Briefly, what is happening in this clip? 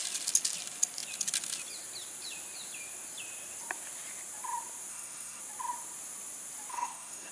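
Hands handling and tipping chopped shallots and green chillies into a clay cooking pot, heard as two spells of rustling and clattering, over a steady high-pitched insect chirring.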